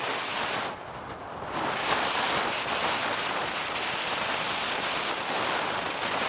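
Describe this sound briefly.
Strong wind buffeting a Garmin Virb XE action camera's microphone while kitesurfing at about 40 km/h, mixed with the board skimming over choppy water.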